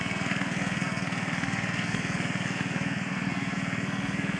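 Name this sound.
garden tractor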